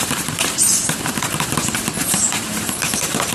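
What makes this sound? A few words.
utensils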